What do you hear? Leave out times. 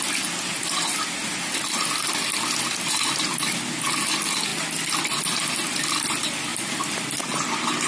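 Thin stream of tap water running steadily into a stainless steel sink, splashing on the metal basin.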